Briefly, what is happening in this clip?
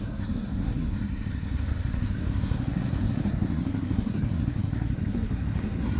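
Motorcycle engine running at steady revs, its exhaust pulses fast and even.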